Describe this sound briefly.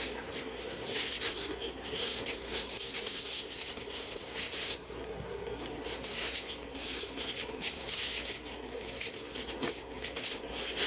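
Clear plastic packaging bags crinkling and small hard plastic figure parts clicking and clattering as they are unwrapped and set down, in several bouts of rapid handling, over a steady hum.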